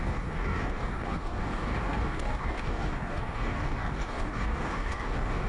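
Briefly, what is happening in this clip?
Steady rush of wind and road noise on a camera riding a road bicycle at speed over asphalt, with a deep rumble and a few faint clicks.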